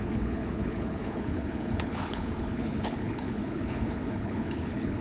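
Water boiling hard in a stainless steel wok over a gas burner: a steady rumbling bubble. A few light metal clinks from a slotted skimmer against the wok come about two to three seconds in.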